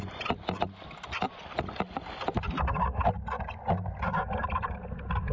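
Mountain bike coasting downhill on a rough forest road, heard from a fork-mounted camera: tyre noise and a quick run of sharp rattles and knocks as the bike goes over bumps. A low rumble comes in about halfway through.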